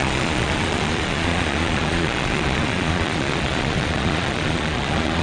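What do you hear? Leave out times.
Waterfall swollen with snowmelt pouring down close by.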